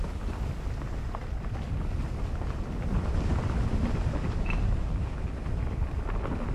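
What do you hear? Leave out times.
Mountain bike riding over a rough trail: wind buffets the microphone, the ride rumbles low and steady, and there are scattered sharp knocks and rattles.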